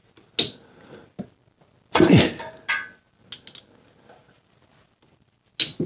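Sparse handling noises of hand work with a spark plug socket in an engine bay: a sharp click about half a second in, scattered faint ticks, and two short, louder rough bursts, one a little after two seconds and one near the end.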